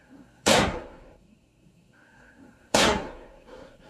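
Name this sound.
shotgun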